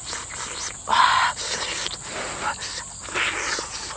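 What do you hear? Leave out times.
Crickets chirring in a steady high band throughout.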